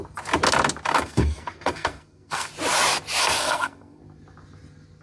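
Molded plastic dash cap scraping and rubbing against the old dash as hands press and shift it into place. A run of short scrapes comes first, then two longer rubs about two and a half to four seconds in.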